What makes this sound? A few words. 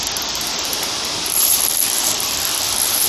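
fishing reel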